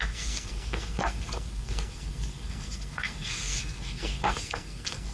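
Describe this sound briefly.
Pages of a thick hardcover comic book being turned by hand.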